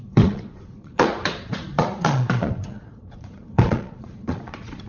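A plastic water bottle being flipped and landing on a hard kitchen countertop: a sharp knock about half a second in, another about a second in, and a third near four seconds, with lighter taps between.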